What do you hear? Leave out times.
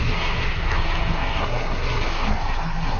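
Scattered sharp metallic clicks and rattles of sailboat rigging hardware being handled, over a steady low engine hum from a vehicle idling.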